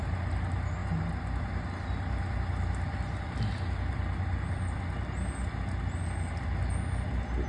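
Diesel locomotive engine idling steadily with a low hum. A few short high chirps come in the second half.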